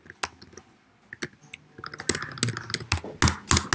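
Computer keyboard typing: light, scattered keystrokes, then a quicker run of clicks, ending in several much louder, sharp strikes about three a second, the Enter key hit repeatedly to add blank command prompts.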